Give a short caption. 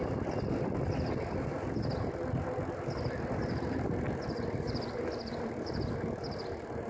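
Bicycle riding along a tarmac cycle path: steady tyre and wind noise with small bumps and knocks from the ride.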